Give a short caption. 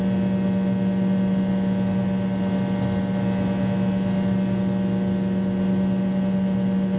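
Rolls-Royce Tay turbofan of a Fokker 70, heard in the cabin right beside its rear-mounted nacelle while climbing after takeoff: a loud steady drone with a strong low hum and several fainter higher tones over a rushing noise.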